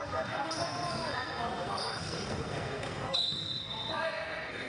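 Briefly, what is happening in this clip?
Basketball game in a gym.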